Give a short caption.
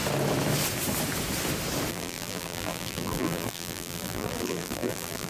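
Scattered light taps, pats and shirt-fabric rustling from hands working over a seated man's shoulders and arms during a barbershop massage, a few taps louder than the rest.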